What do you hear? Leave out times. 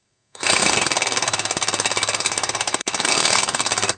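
DeWalt 20V XR brushless cordless impact wrench hammering as it tightens the propeller nut onto a boat's prop shaft.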